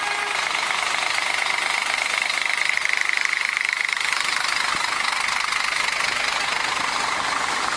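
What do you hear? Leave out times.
Road traffic on a wet street.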